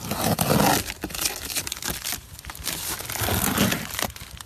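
Clear packing tape being torn off a cardboard box and the flaps pulled open: irregular crackling tears and cardboard rustling.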